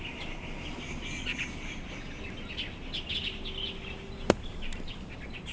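Birds chirping, and about four and a half seconds in a single sharp strike of a golf club hitting the ball from a grassy lie.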